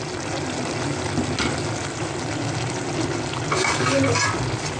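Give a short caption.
Chicken and cabbage curry sizzling in a pot while a spoon stirs it, scraping and knocking against the pot several times.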